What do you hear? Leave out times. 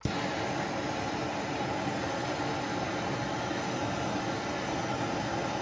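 Ace trigger-start hand torch.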